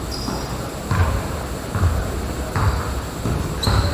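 Basketball bouncing on a gym floor, about four thuds roughly a second apart, with two short high squeaks.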